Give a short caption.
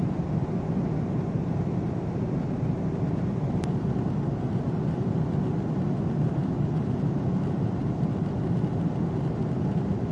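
Steady low rumble of cabin noise inside an Airbus A330 MRTT tanker in flight: engine and airflow drone through the fuselage, even and unchanging.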